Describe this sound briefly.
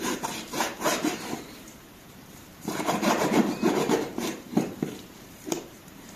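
A large knife sawing through raw beef and scraping on a plastic cutting board.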